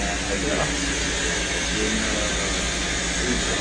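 Steady hiss of cold nitrogen gas flowing through a whole-body cryotherapy cabin, with faint voices underneath.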